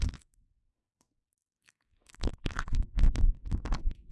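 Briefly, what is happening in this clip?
Intense wet mouth sounds right against a microphone, ASMR 'ear eating': dense tongue clicks, licks and smacks with a deep rumble under them. They come in long bursts, broken by three short silences.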